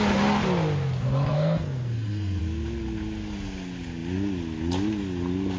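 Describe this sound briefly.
Off-road vehicle engines revving up and down as they work along the trail.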